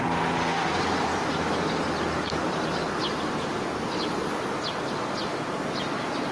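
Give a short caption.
Road traffic.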